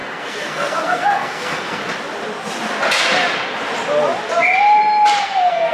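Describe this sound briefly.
Ice hockey play echoing in a rink: sharp knocks of sticks and puck against the ice and boards, with indistinct shouting from players and onlookers.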